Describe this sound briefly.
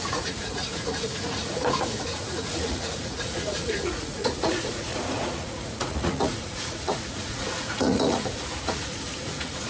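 Fried rice sizzling in a hot wok as a metal ladle stirs and scrapes it.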